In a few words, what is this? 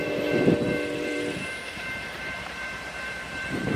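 crossing bell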